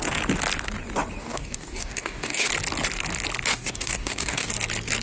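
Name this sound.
plastic bag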